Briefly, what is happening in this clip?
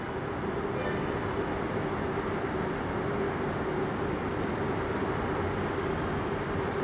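Diesel locomotive of a short passenger train running steadily as it approaches.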